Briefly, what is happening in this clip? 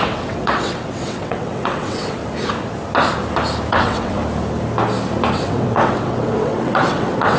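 Pen writing.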